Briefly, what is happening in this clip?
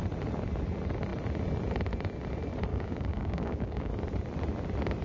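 Wind buffeting the microphone while riding a Genuine Roughhouse 50cc two-stroke scooter at road speed, with the engine running underneath the wind.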